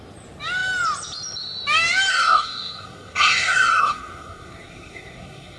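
Male Indian peafowl calling three times, about a second and a half apart. Each call is a short, high cry that rises and then falls in pitch.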